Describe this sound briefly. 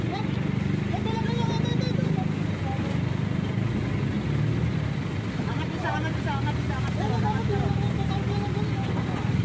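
Street traffic and vehicle engines running steadily, with scattered voices of people talking over it.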